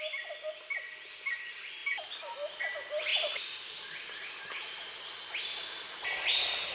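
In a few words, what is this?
rainforest ambience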